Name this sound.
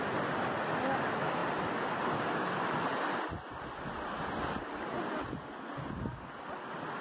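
wind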